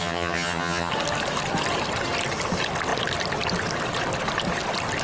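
River water rushing over rocks in a small cascade, a steady even rush.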